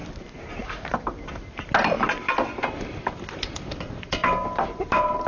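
Scattered metal clinks and knocks, some with a short ring, from a front CV axle shaft and hand tools being worked against the suspension parts. The strongest come about one and a half seconds in and again near the end.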